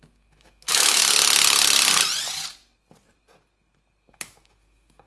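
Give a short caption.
Small clicks and taps of metal parts and tools being handled.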